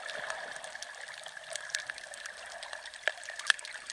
Bundeena, NSW, Australia - (Spring) Inside Bundeena Bay At Midday
I'm not sure what all the sound sources are. There were lots of little fish around the microphone so I'm assuming they were one of the vocalists.
Two JrF hydrophones (d-series) into a Tascam DR-680.
Bundeena NSW, Australia, September 2014